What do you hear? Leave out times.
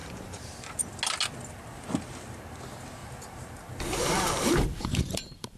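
Keys jangling and the clicks and knocks of someone opening a Buick Century's door and getting into the driver's seat.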